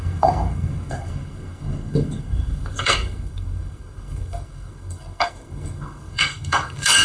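A perforated metal spatula scraping and knocking against a nonstick wok and a white serving dish as cooked food is scooped out and served. A few scattered clicks and scrapes, then a quick run of knocks near the end, the loudest of them about six and a half seconds in.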